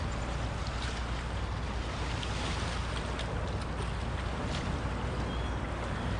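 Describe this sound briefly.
Steady low rumble of traffic on the Throgs Neck Bridge approach overhead, mixed with small waves washing over the rocky shore and wind on the microphone.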